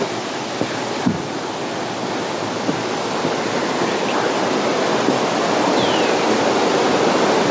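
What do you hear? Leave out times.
Rushing water of a rocky stream's rapids, a steady noise that grows gradually louder, with a few light knocks of footsteps on the bridge's wooden steps.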